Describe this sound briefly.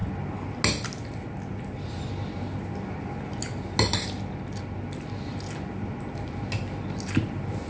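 Eating at the table: a metal spoon and fingers clinking and scraping on plates, with scattered sharp clicks, over a steady low hum.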